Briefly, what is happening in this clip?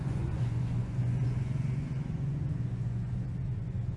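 A steady low hum runs throughout.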